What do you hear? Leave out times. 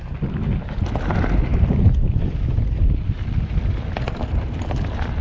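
Mountain bike descending a dirt singletrack: tyres rolling over dirt and dry leaves and the bike rattling over bumps, under heavy wind noise on the microphone.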